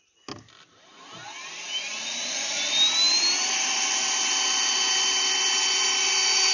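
The small boat's motor starting after a click, its whine rising in pitch for about three seconds, then running steady with a loud rushing hiss, and cutting off suddenly at the end.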